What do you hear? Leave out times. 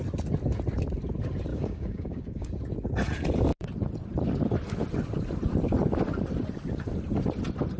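Wind buffeting the microphone, with water slapping and lapping against the hull of a small boat drifting on choppy open water.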